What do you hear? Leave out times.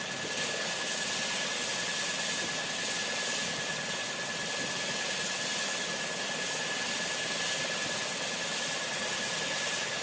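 Eurocopter EC135 helicopter starting up on the ground.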